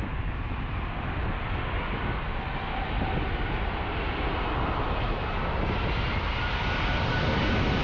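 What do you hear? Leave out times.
Airbus A380-842's four Rolls-Royce Trent 900 turbofans on final approach, passing low overhead.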